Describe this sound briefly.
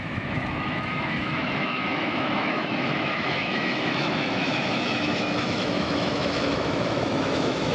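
Jet airliner engine noise, a steady loud rush: first a four-engine Airbus A340-500 at takeoff power as it climbs.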